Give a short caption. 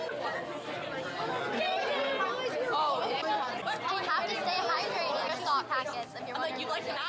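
Many voices talking at once in a large, crowded room: dense, overlapping chatter with no single voice standing out.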